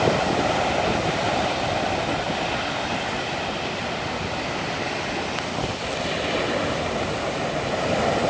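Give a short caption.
Heavy surf in rough seas.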